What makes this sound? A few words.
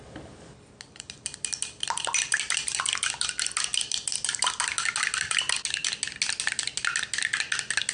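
kitchen utensils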